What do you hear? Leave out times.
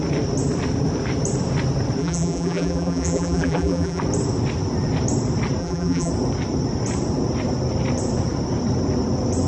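Insect chorus.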